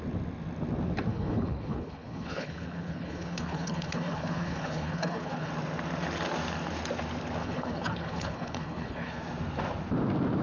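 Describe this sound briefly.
Wind buffeting the microphone outdoors by the bay.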